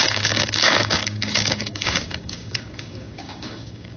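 Foil trading-card pack wrapper being torn open and crinkled, loudest in the first second, then dying away to a few light ticks from the second half on.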